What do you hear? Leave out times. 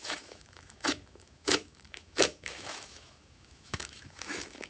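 Glossy slime being squeezed, folded and stretched by hand, giving irregular sticky pops and crackles, some single and some in quick clusters, with brief pauses between handfuls.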